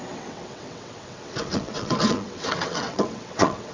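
Plug-in circuit cards of a Philips PM5534 pattern generator being slid in and out of their card cage. A faint run of short clicks and scrapes starts about one and a half seconds in.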